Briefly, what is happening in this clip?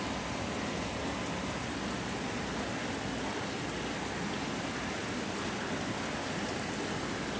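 Steady splashing, trickling water of a saltwater aquarium's circulation, unchanging throughout, with a faint steady hum underneath and tiny scattered ticks.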